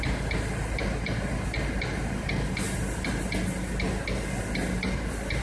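A car's hazard-light flasher ticking at an even pace, about three to four clicks a second, over a low steady engine hum.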